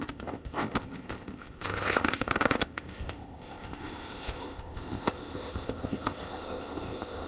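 Mini paper shredder's small electric motor buzzing as it feeds and cuts a sheet of paper into strips. It is loudest in a burst of cutting about one and a half seconds in, then runs on steadily with scattered clicks.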